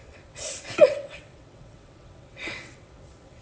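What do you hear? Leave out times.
A woman breathing softly.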